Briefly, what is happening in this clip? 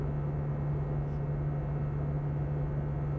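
Steady cabin drone of an Airbus A320 airliner in flight: its CFM56 turbofan engines and the airflow over the fuselage. There is a strong low hum with fainter steady tones above it, and no change throughout.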